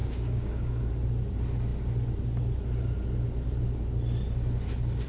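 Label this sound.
hum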